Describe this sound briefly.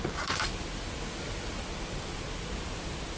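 Paper and tape being handled on a desk: faint rustling.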